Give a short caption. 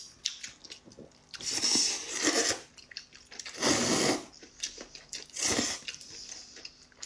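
Close-miked eating: several long slurps of glass noodles, with wet chewing and mouth clicks between them.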